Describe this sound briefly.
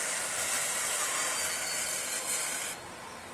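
Rows of matchsticks catching one after another, the match heads flaring in a continuous fizzing hiss with a few faint crackles.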